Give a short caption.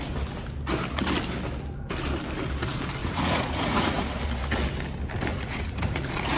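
Tissue paper rustling and crinkling as it is pulled open and unfolded inside a shoebox, in uneven handfuls with a couple of brief pauses.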